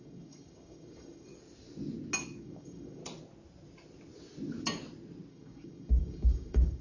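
Metal spoon clicking against a ceramic soup bowl, with soft eating and slurping sounds, while soup is eaten. Near the end come four loud, low, muffled thumps in quick succession.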